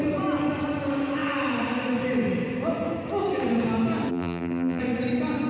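A basketball bounced on an indoor court floor as it is dribbled up the court. Several voices shout and talk over it throughout.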